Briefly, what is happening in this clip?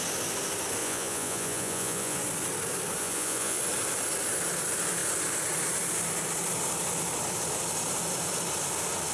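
Boeing 737-800's CFM56-7B turbofan engines running at taxi power as the airliner rolls by. The jet rumble is steady.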